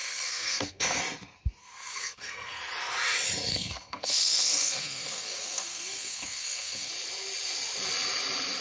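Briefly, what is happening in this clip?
Rubbing and scraping as plastic LEGO bricks are handled and pressed together on a table, heard as a hissy haze with a few small clicks, broken by sudden cuts.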